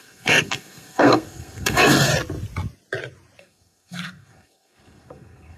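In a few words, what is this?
knocking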